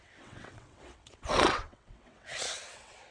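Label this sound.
breathing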